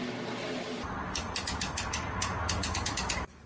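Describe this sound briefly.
Bicycle being worked on by hand: a few light knocks while the front wheel is handled.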